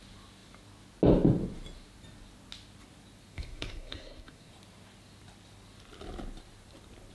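Kitchen handling sounds while flour is worked into a batter in a glass mixing bowl with a wire whisk: one loud thump about a second in, then a few light clicks of the whisk against the glass bowl.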